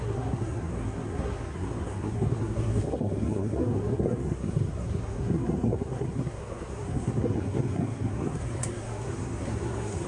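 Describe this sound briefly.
Outdoor street ambience: a steady low rumble of road traffic.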